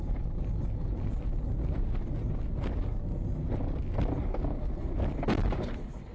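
A car's road and engine noise heard inside the cabin, a loud low rumble on a rutted snowy road. Several sharp knocks come through it, the loudest about five seconds in, and the rumble then fades away.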